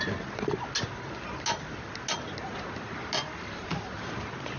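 A handful of separate sharp metallic clicks and clinks, irregularly spaced, the loudest about three seconds in: hand tools and fasteners at work under a car as its plastic engine under tray is refitted.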